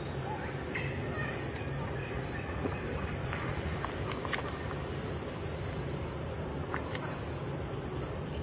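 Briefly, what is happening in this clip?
Steady high-pitched drone of forest insects in two close bands.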